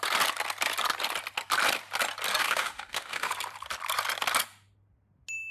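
Hard plastic toy cases and egg capsules clattering and knocking together as a hand rummages through a basket of them. The rattling stops about four and a half seconds in, and near the end a single bright ding rings out and fades.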